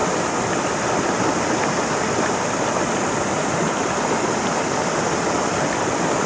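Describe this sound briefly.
Shallow rocky mountain stream rushing and splashing over stones, a steady noise of flowing water.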